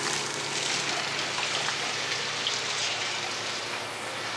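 Steady splashing and trickling of circulating water in aquarium tanks, with a faint steady hum underneath.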